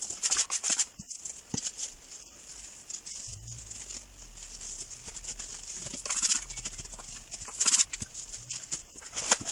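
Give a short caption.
Paintbrush scrubbing paint onto a canvas.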